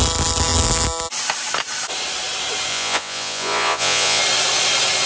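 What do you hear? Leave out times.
AC TIG welding arc on aluminum from a Miller Dynasty 280 welder, buzzing steadily as a stack of even tones.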